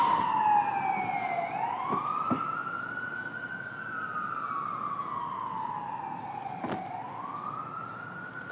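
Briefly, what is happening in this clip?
Emergency-vehicle siren in a slow wail.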